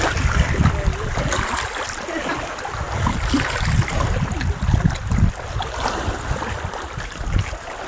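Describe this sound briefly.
Wind gusting across the microphone in uneven swells, over a steady rush of wind and lapping lake water.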